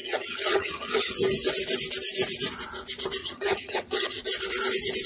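Felt-tip marker scribbling rapidly back and forth on paper as it colours in a shape: a dry, scratchy rubbing at several strokes a second.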